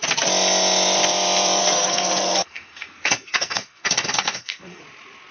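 A steady machine hum for a little over two seconds that starts and cuts off abruptly, followed by a quick run of sharp clicks.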